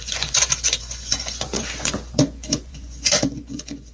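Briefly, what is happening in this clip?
Hands reassembling a plastic magnifying-lamp base: scattered small clicks and taps of plastic and metal parts as switches are seated and their mounting nut is worked with pliers. The clicks come thicker.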